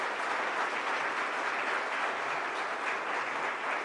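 Congregation applauding steadily, dense clapping that greets a newly baptized believer as he rises from the water.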